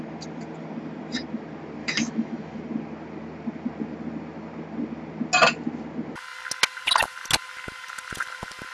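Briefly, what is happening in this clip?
Glass separatory funnel being handled and shaken during a salt-water wash: a few sharp glass clicks and knocks over a steady background hum.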